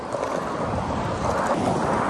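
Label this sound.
wind and traffic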